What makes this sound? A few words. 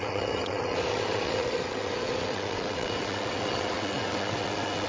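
tractor engine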